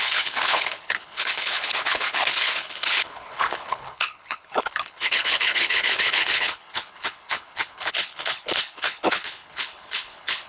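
Small folding hand saw cutting through a wooden pole in quick rasping strokes, two runs of sawing with a few knocks between. Then a fast series of sharp knocks, about four a second, for the last few seconds.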